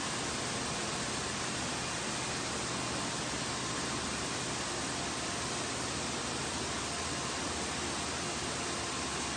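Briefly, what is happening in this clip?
D&S Quicksilver touch-free car wash running.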